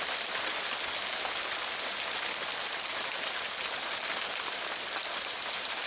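Steady rain falling, a dense even patter of many drops, which cuts off suddenly near the end.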